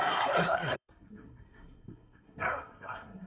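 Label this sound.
dog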